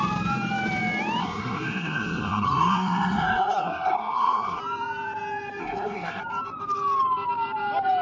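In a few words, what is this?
siren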